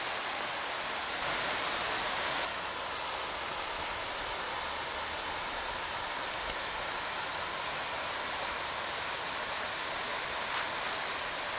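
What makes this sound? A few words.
water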